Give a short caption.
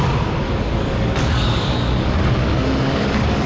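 Basketballs bouncing on a hardwood court in a large echoing gym, with short high sneaker squeaks several times.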